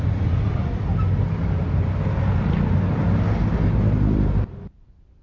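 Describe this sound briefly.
Motorcycle engine running under way with wind and road noise.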